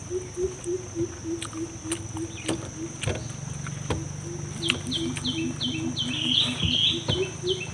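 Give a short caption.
Close eating sounds: mouth and chewing clicks and fingers on a metal tray as rice and fish are eaten by hand. Behind them is a steady high insect drone.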